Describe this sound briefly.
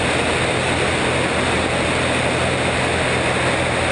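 Steady drone of a small single-engine propeller plane in flight, mixed with constant wind rush over a camera mounted outside on the wing; it does not change in pitch or level.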